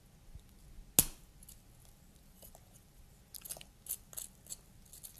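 A dried sand dollar shell snapped in half by hand: one sharp crack about a second in, then a few faint ticks and crackles as the brittle broken pieces are handled.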